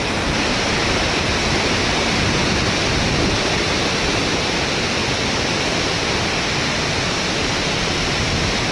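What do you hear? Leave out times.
Steady rush of a waterfall and the fast water of its rocky stream.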